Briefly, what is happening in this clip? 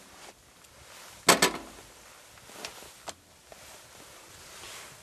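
Metal cookware and utensils clinking and knocking on a wood stove.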